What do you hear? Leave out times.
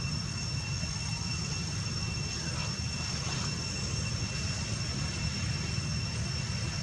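Steady outdoor background rumble with a thin, high, steady whine above it. No calls or distinct events stand out.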